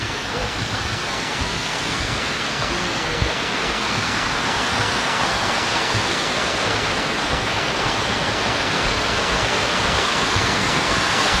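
Waterfall cascading over rocks: a steady rushing of water that grows gradually louder.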